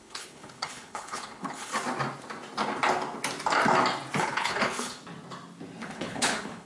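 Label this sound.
door handle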